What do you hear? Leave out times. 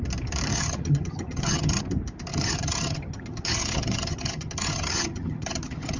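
Heavy conventional fishing reel being cranked against a hooked fish, its gears clicking and rattling in repeated short bursts, one for each stroke of the handle.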